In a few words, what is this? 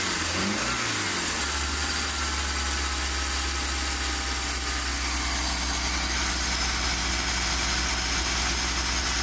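boat engine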